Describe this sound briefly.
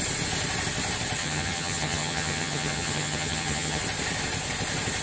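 Band sawmill running steadily as its blade saws lengthwise through a large log: a continuous, even machine drone mixed with cutting noise.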